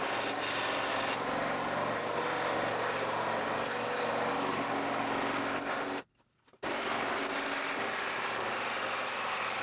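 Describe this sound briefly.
Ryobi scroll saw running, its reciprocating blade cutting through plastic-laminate-faced MDF with a steady motor hum and sawing noise.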